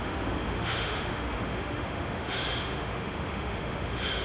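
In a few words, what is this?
breathing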